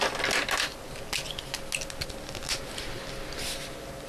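Close-miked pen and paper handling: a scatter of light clicks and short rustles, with one sharper click about two and a half seconds in.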